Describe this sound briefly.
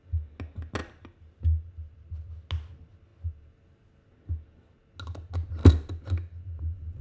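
Scattered clicks, taps and soft thumps of things being handled on a desk.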